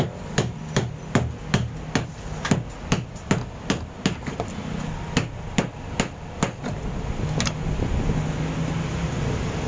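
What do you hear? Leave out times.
Hammer blows on a screwdriver held against the screws of a washing machine's gearcase, breaking screws that are too tight to unscrew.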